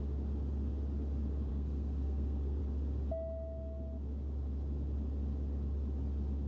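Steady low drone of a De Havilland Canada Dash 8-Q300's turboprop engines and propellers, heard inside the cabin in flight. About three seconds in, a single cabin chime sounds for under a second.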